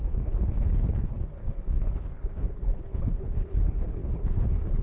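Wind noise buffeting the microphone on a Honda Gold Wing touring motorcycle moving at road speed, a steady noise heaviest in the low range, mixed with the bike's running and road noise.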